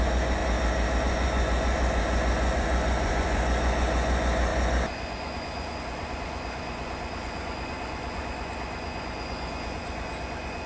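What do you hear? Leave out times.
Class 57 diesel locomotive's EMD two-stroke V12 engine idling at close range, with a heavy low rumble and a steady whine.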